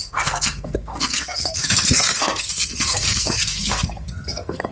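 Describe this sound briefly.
Irregular crunching and scuffing of packed snow under dogs' paws and boots as the dogs scramble about.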